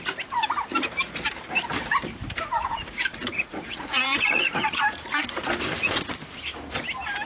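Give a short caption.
A flock of domestic helmeted guineafowl calling.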